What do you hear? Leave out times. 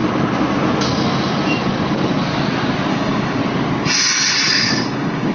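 Ride-on miniature railway train running.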